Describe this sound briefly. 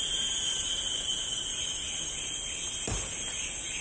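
Steady insect chorus, a shrill drone on two continuous high tones.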